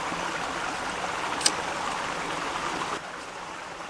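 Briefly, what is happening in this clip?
Steady rushing noise of running water, like a nearby stream.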